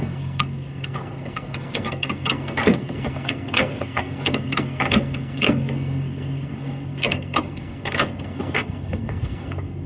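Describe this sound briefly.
Fiat 70-66 tractor's diesel engine idling steadily, heard from the cab, under many irregular sharp clicks and knocks of metal fittings being handled.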